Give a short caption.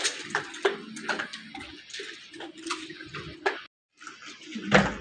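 Irregular small clicks and taps of gray langurs picking scattered grain off a concrete floor.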